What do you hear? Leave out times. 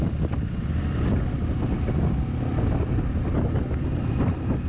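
Kawasaki VN2000's big V-twin engine running at a steady cruise, with wind rushing over the microphone.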